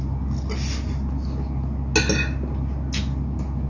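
Eating noises: a few short clinks of a metal fork and spoon against a plate, the loudest about two seconds in, with chewing and slurping of noodles, over a steady low hum.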